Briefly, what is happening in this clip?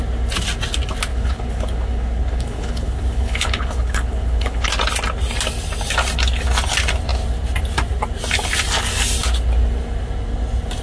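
Plastic meat packaging crinkling and rustling, with light irregular clicks and scrapes of a knife and fork as seasoned steak is cut and lifted onto a plate. A low steady hum runs underneath.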